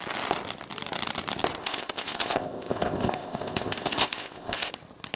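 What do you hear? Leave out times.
Ground fountain fireworks hissing as they spray sparks, with many sharp crackles and pops.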